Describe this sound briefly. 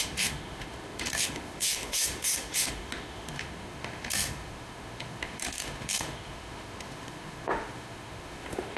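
Small hand ratchet clicking in short irregular bursts, with pauses between, as bolts are run in on a refrigeration compressor.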